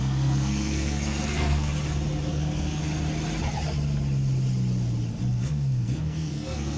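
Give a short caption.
Toyota 4x4's TDI turbodiesel engine heard from inside the cab while driving, with the note rising and falling with the throttle.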